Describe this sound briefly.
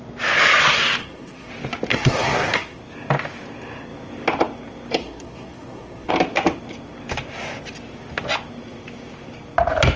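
Clicks, knocks and clunks of a glass blender jar and its plastic lid being handled and set onto the blender's motor base, with the plug pushed into a wall socket.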